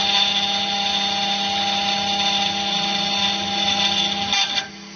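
Desktop CNC spindle (Makera Carvera Air) running at high speed with a steady whine as a small end mill cuts a pocket in an aluminum block. About five seconds in the sound drops off sharply to a fainter hum.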